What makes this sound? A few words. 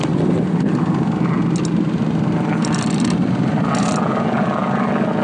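engine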